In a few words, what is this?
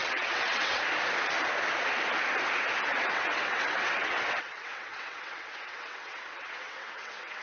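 applause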